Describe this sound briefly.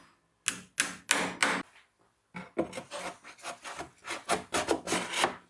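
Gloved hand rubbing a pad over the wood of an old wooden suitcase in long runs of back-and-forth scrubbing strokes.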